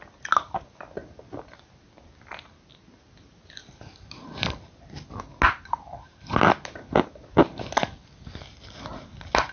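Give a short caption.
Crunching and chewing of brittle, snow-white food, bitten and chewed right by a clip-on microphone.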